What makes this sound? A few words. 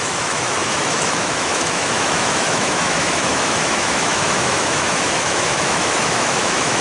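creek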